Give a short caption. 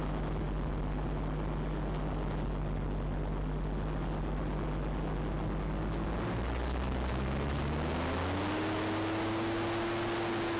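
Hovercraft engine and propulsion drive with its reduction gearbox freshly repaired, loud.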